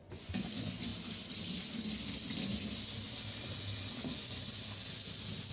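Kitchen faucet running into a sink while hands are washed under it; the water comes on about half a second in and runs steadily.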